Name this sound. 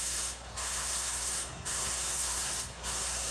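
paint sprayer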